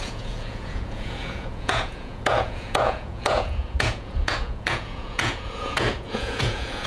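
A kitchen knife cutting through a raw rack of donkey ribs, a quick run of cutting strokes about two a second, starting about two seconds in.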